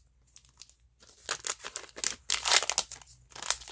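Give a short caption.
Foil wrapper of a Pokémon Shining Fates booster pack being torn open and crinkled: dense crackling.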